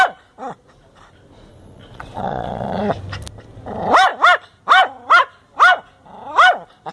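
Angry Chihuahua barking in sharp, high yaps: a pair of barks, a low growl about two seconds in, then a quick run of six more barks.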